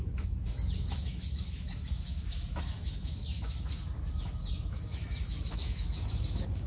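A flock of ducklings peeping: many short, high, downward-sliding peeps overlapping in quick succession, over a steady low rumble.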